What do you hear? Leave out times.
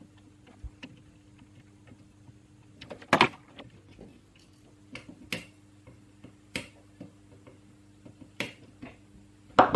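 Workbench handling noise: scattered clicks and knocks as a small circuit board is clamped, turned and released in a PCB holder and tools are picked up and set down.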